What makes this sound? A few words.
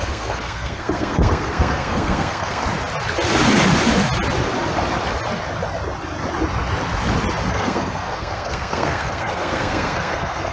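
waves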